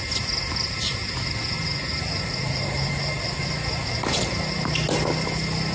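Tennis rally: a sharp knock about four seconds in, then a louder pop a second later as a racket strikes the tennis ball. Steady high insect chirring runs underneath.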